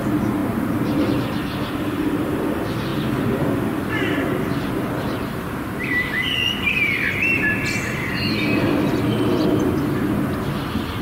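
Small birds chirping, with a cluster of calls about five and a half to seven and a half seconds in, over a steady low outdoor rumble.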